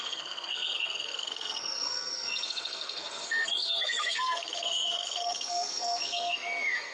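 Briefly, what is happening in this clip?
A chorus of several birds calling over one another.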